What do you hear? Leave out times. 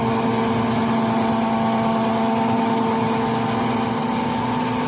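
A self-propelled forage harvester and the tractor beside it run steadily while harvesting and chopping green fodder, giving a constant-pitched mechanical drone.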